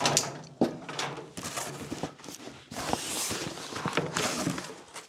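Thick cardboard product box being opened by hand: a run of knocks and thuds as the tight lid is worked loose and slid off, with cardboard rustling about two and a half to four and a half seconds in.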